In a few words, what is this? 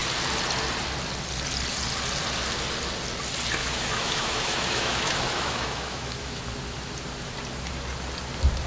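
frying food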